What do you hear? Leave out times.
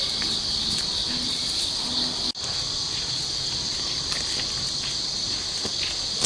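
Insects chirring in a steady high-pitched chorus, with scattered rustles and light clicks of someone moving about close by.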